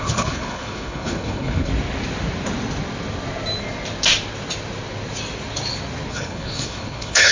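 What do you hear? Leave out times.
Refrigerator door and things inside it being handled: a few sharp knocks and clunks, one of them the door shutting, over a steady low hum.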